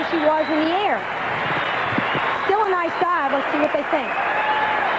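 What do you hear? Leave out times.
A steady haze of background noise.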